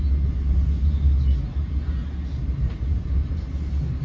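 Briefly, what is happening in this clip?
Low, steady rumble of an NJ Transit Multilevel passenger coach running along the track, heard from inside the car.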